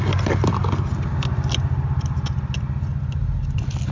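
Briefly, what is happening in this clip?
A steady low vehicle engine hum with a fine rapid pulse, most likely the truck idling. Over it come scattered sharp clicks and light scrapes of hands working at the newly fitted blower motor and its wiring under the dash.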